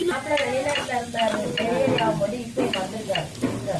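A small metal ladle stirring chopped onions in a miniature clay pot, knocking and scraping against the clay in irregular clicks, about two a second, over a light sizzle of the onions frying.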